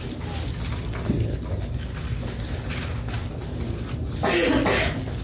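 A man coughs once, a short loud cough about four and a half seconds in, over a low steady room hum.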